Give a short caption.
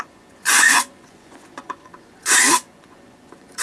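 Cordless drill with a 13/64 bit boring truck holes through a maple skateboard deck.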